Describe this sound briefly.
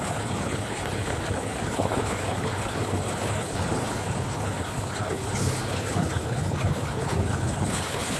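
Off-road vehicle driving over a dirt track: steady engine and tyre noise, with no break or change in speed.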